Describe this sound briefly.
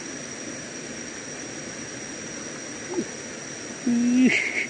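Steady rainforest river ambience: an even hiss with a constant high thin tone.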